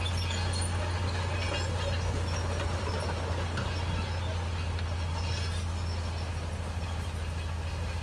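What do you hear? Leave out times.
Heavy earthmoving machine's diesel engine running with a steady low drone.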